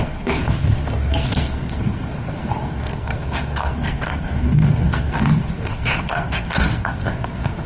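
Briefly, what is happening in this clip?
Scissors snipping around a thin cardboard circle: a scatter of small, quiet snips, with the card rustling as it is turned in the hand.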